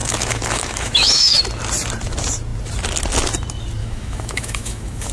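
Crinkly packaging being handled, rustling in several short spells. A short high squeal about one and a half seconds in is the loudest sound.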